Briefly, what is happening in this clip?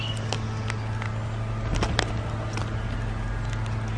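Birds at a seed feeder: two quick runs of short, repeated chirps.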